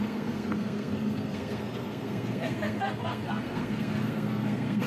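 Steady low mechanical hum, an unbroken drone over a background of noise.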